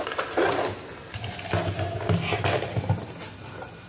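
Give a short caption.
Plastic diffuser cover being fitted by hand onto a round LED ceiling light.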